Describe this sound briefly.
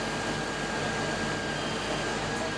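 Heavy mining machinery running steadily: the diesel engines and hydraulics of a drill rig and a crane truck, with a thin steady whine over the engine noise.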